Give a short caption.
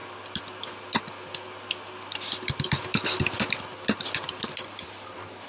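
Computer keyboard keys clicking in quick, irregular runs: a few separate clicks early.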